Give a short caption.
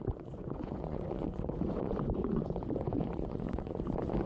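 Dishwasher wash cycle heard from inside the tub: water jets from the spray arms beat on the plates and on the camera, a dense, muffled splashing full of small spatters.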